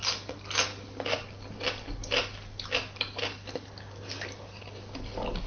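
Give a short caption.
Close-miked chewing and biting of food.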